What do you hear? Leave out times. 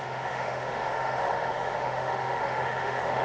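Tractor engine running steadily, a constant even hum that holds the same pitch throughout.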